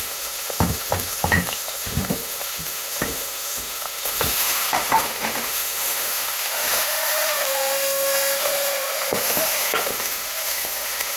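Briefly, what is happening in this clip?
Oil and onions sizzling in a metal saucepan as chopped tomatoes, grated carrot and greens are scraped in from a metal tray with a wooden spoon and stirred. Many sharp clicks and knocks of the spoon against the tray and pan run through the frying hiss.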